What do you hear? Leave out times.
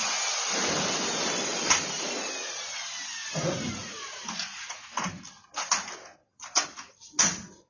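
Electric drill boring into a concrete wall: two long runs, the motor's pitch wavering under load.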